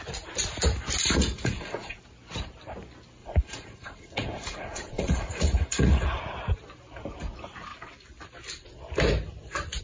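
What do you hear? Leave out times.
Two dogs playing with toys on a wooden floor: irregular knocks, thumps and scuffs of paws and toys.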